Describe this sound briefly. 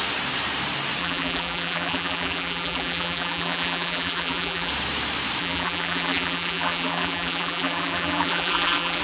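Press brake running with a steady hiss and a low hum that comes and goes while it bends a steel conical pole.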